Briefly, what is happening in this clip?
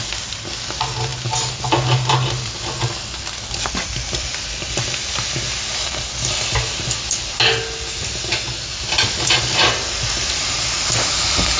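Hot charcoal in an open Pit Barrel Cooker, hissing and crackling steadily. Several sharp metal clinks come from the skewers as the pork is hung on the rebar bars.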